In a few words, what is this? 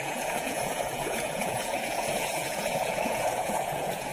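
flowing water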